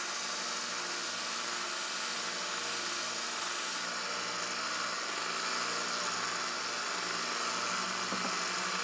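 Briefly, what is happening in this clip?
Small narrow-belt sander running steadily, its abrasive belt grinding a steel chisel.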